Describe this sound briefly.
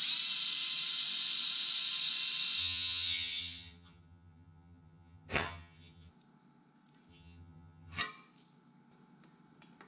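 Compressed-air tool in a workshop: bursts of spraying air switch on and off again and again over a steady low rumble.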